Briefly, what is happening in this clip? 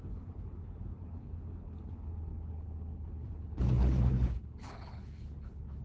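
Steady road and engine rumble inside a Mini Cooper's cabin while it is driven on newly fitted coilovers.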